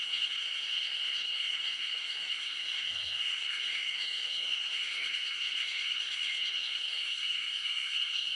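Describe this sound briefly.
A steady high-pitched insect chorus that drones on without a break.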